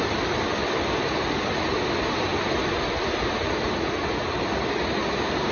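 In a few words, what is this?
background noise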